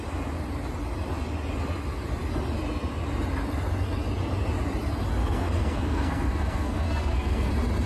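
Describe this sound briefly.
Mixed freight train cars rolling past at speed: a steady, loud rumble of steel wheels on rail.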